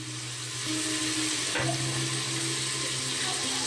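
Onions and freshly added tomatoes sizzling in oil in an aluminium pressure cooker, stirred with a steel ladle that knocks against the pot about two seconds in. A steady low hum runs underneath.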